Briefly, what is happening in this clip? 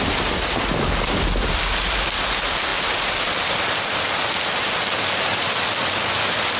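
Heavy rain pouring steadily.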